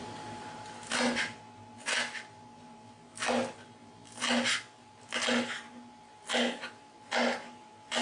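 Kitchen knife slicing curly red chillies on a wooden cutting board: about nine crisp chops, roughly one a second, each as the blade cuts through and hits the board.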